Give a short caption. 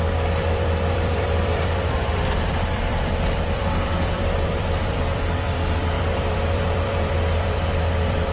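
Bobcat S250 skid-steer loader's diesel engine running steadily while the machine pushes snow, heard from inside the cab.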